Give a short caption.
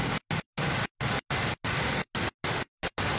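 Motorbike and car engines and the wash of water around their wheels as traffic drives through a flooded street, heard as a steady noisy rumble.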